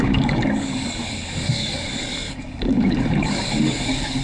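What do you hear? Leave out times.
Scuba diver breathing through a regulator underwater: a hiss on each inhale.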